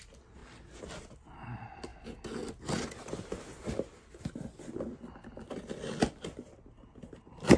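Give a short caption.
Cardboard shipping box being opened by hand: a box cutter slits the packing tape, and the tape and flaps are scraped and torn apart in irregular scratches and rustles, with sharp clicks.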